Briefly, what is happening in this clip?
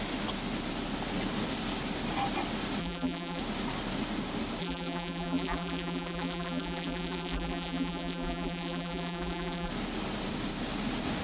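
Steady noise of hurricane wind and driving rain, with storm-driven waves splashing against a marina seawall and docks.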